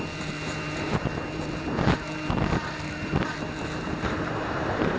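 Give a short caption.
Brushless electric motor of a Multiplex EasyStar RC plane whining at a steady pitch, with airflow buffeting the onboard camera's microphone.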